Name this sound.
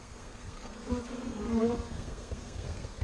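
honey bees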